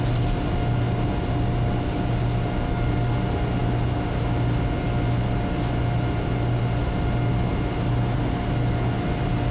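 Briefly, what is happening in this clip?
A machine running steadily: a low throb pulsing at an even rate under a constant whine of several steady tones.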